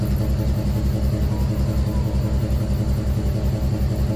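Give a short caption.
Ship's engine running: a steady low drone with a fast, even throb.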